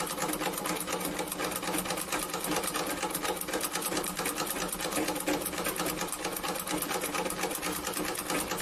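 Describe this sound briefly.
Vintage sewing machine running at a fast, even stitching rhythm, a rapid steady clatter of needle and mechanism.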